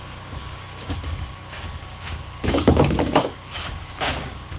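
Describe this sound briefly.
Irregular wooden knocks and thumps of footsteps on a plywood subfloor and a length of framing lumber being picked up and set against a wall.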